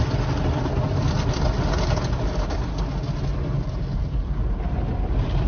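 Car wash heard from inside the car: water spray and foam-laden cloth brushes scrubbing over the windshield and body, with a steady low rumble underneath. It cuts off suddenly near the end.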